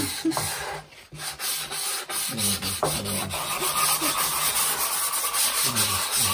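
Two people hand-sanding thin wooden card-case parts on sandpaper: a continuous rasping hiss of quick back-and-forth rubbing strokes.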